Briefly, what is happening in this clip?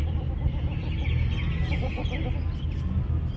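Birds chirping and calling with many short gliding whistles and chirps, over a steady low background rumble.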